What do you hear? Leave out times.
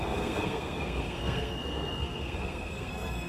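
R160 subway train pulling into a station and braking to a stop.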